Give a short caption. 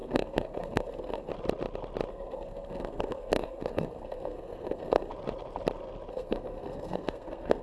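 Rattling and clattering from something loose in a handlebar-mounted GoPro Hero3 housing as a mountain bike rides over rough ground, which the rider thinks is a loose part in the camera housing.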